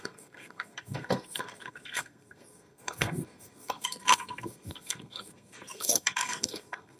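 Irregular clicks, taps and rattles of hands working with tools and small metal parts on the aluminium frame of a Creality CR-10 3D printer during assembly.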